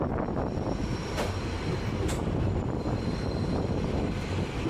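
Rumble of a train rolling into a station, steel wheels running on the rails. Two short sharp clicks come through, about a second and a half and about two and a half seconds in.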